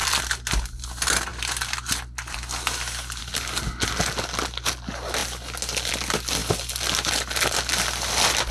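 Plastic poly mailer crinkling and rustling as it is torn open and handled, with some tearing and small crackles; it stops about eight and a half seconds in.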